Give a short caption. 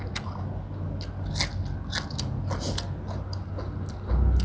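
Close-up mouth sounds of a person chewing raw greens and crisp vegetable stems, with many short, sharp crunches through the whole stretch. A steady low hum runs underneath.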